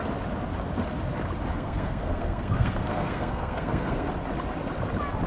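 People wading through shin-deep floodwater: steady sloshing and splashing of water around the legs, with wind rumbling on the microphone.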